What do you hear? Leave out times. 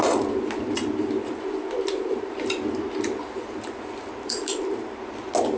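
Metal spoon and fork clinking and scraping against plates while eating.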